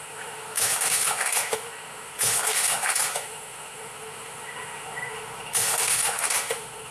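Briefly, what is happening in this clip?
Kodak Carousel 650H slide projector changing slides.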